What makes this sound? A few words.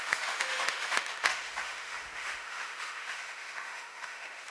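applause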